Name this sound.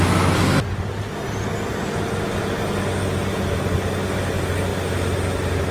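truck engine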